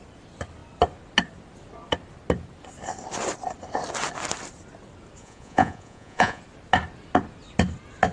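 Sharp wooden knocks of a stick striking bricks set in the soil, a few scattered at first, then steady at about two a second from about five and a half seconds in. A short rustling scrape comes about three and a half seconds in.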